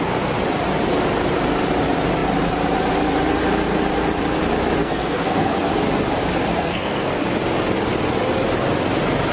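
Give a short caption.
Go-kart engine running hard, heard from on board the kart.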